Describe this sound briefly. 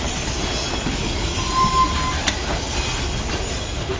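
Freight train cars rolling past, steel wheels clicking over rail joints, with stretches of high-pitched wheel squeal and hiss at times.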